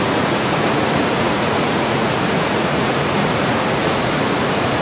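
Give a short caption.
Waterfall on a forest river, water pouring over two rock drops into a pool: a steady rushing that does not change.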